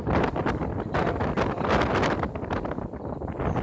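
Strong, gusty wind blowing across the microphone: a loud, low rumble that rises and falls with the gusts.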